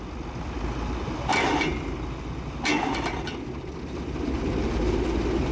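Wheat threshing machine and its driving engine running steadily with a low rumble. Two short louder bursts come about a second and a half and three seconds in, and the machine noise grows louder and fuller from about the middle.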